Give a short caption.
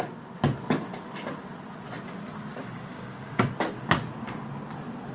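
A football being juggled: a series of short thumps as the ball is struck by foot and knee, coming irregularly in quick runs of two or three.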